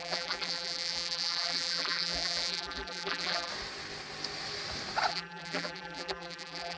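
Handling sounds from a paper instruction manual and cardboard kit box: a spell of paper rustling, then a few light clicks and taps, over a steady high hiss.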